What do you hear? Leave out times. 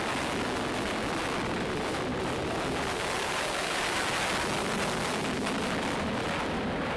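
F-16 Fighting Falcon jet engine in flight: a loud, steady roar of jet noise.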